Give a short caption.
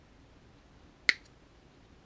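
DeWalt cordless drill boring into a power bank's plastic case.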